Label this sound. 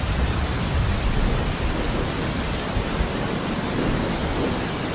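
thunderstorm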